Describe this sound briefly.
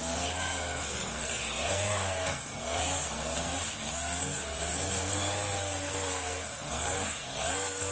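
Backpack brush cutter's small petrol engine running while cutting grass.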